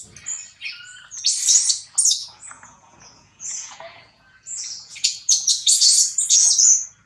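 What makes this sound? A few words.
animal calls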